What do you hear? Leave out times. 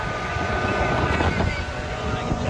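Motorboat running at speed: a steady engine hum over rushing water.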